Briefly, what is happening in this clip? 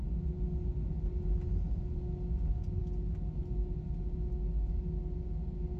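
Airbus A320 cabin noise while taxiing, heard from inside the cabin: a steady low rumble from the engines with a constant hum.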